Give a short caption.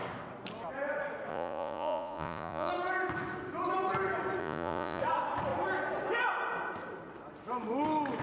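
A basketball bouncing on a gym floor during play, with players' voices throughout, in a large gym.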